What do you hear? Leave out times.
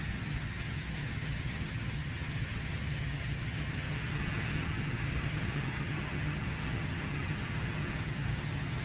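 Waterfall spilling over a concrete dam wall into a pool.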